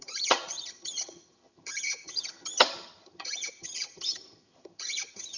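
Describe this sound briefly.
A quarter-28 bottoming tap is being turned by hand into a small part on a mini lathe, cutting threads in short strokes.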